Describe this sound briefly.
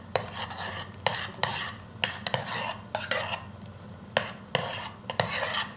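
Metal spoon stirring and scraping a thick foamy slime mix of glue and shaving cream in a bowl, with quick clinks of the spoon against the bowl.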